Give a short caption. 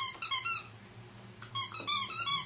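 A small rubber squeaky toy squeaks over and over in quick high bursts, often in pairs, as a twelve-week-old puppy bites and chews it.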